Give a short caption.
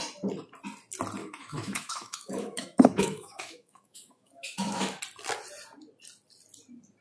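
Close-up wet chewing and lip-smacking of a person eating rice and meat by hand, with irregular squelching clicks from the mouth and fingers in the rice.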